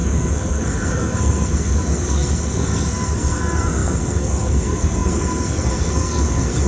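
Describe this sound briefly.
JR Freight EH500 electric locomotive moving slowly, its inverter sound faint under a steady low rumble and a steady high hiss.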